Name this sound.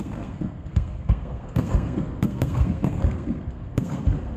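fireworks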